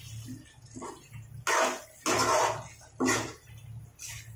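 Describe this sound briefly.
Steel slotted spoon stirring and scraping through thick korma gravy in an aluminium kadhai: about a dozen uneven scrapes against the pan, over a steady low hum.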